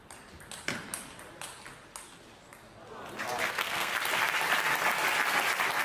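Table tennis ball knocked back and forth in a fast rally: sharp clicks of ball on racket and table, two or three a second. From about three seconds in, the arena crowd breaks into loud applause and shouting that ends the point.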